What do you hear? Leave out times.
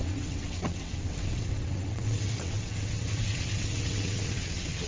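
4x4 vehicle driving on a rough dirt road, heard from inside the cab: a steady low engine hum under road noise.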